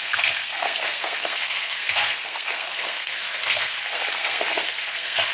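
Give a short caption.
Green mussels sizzling in hot oil in a stainless steel pot as they are sautéed with onion, garlic and ginger, with a steady hiss and scattered clacks of shells knocking against each other and the metal ladle as they are stirred.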